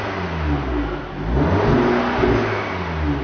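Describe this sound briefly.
Audi S3's turbocharged 2.0-litre four-cylinder, heard through its exhaust, revved in a series of quick blips that rise and fall.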